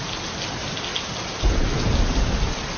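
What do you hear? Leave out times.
Steady heavy rain falling.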